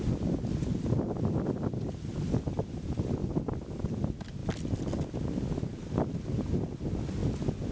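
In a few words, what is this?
wind noise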